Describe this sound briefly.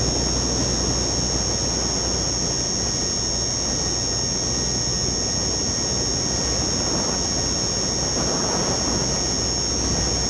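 Onboard sound of a radio-controlled aircraft in flight: its motor running with a steady high whine, over wind rushing past the camera.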